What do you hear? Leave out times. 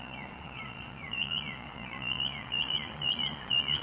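Dawn chorus of birds: a steady chatter of high chirps, with bursts of quick repeated notes several times, over a faint low rumble.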